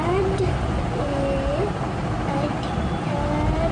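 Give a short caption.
Indistinct background voices, slow rising and falling calls, over a steady low rumble.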